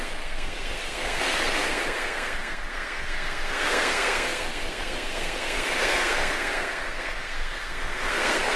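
Two clothes brushes stroked over a cushion, a foley imitation of sea surf: a rushing hiss that swells and fades about every two seconds, like waves breaking.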